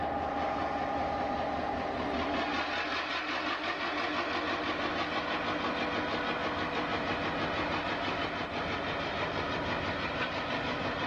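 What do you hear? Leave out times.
End-cab diesel switcher locomotive running and rolling along the track, its engine a steady drone mixed with wheel noise on the rails as it moves slowly away.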